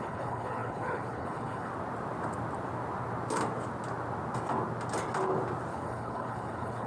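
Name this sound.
air conditioner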